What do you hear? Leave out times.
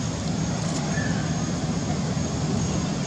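Steady low rumble of outdoor background noise, with a faint steady high tone above it.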